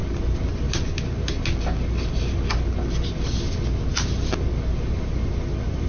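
Thin plastic screen-protector film being handled as it is pressed and smoothed onto a smartphone screen and its backing sheet peeled: several short crackles and rubs, most of them in the first half, over a steady low hum.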